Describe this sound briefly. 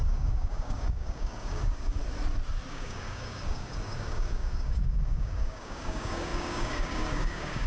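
Busy street ambience: a low, uneven rumble of passing traffic, with a faint steady high-pitched tone over it.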